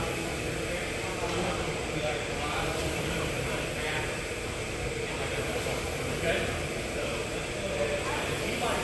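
Indistinct voices over a steady background noise, with no single loud impact standing out.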